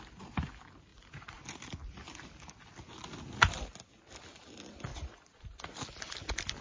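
Soft rustling and light crunching of footsteps on the forest floor, with one sharp click a little past halfway.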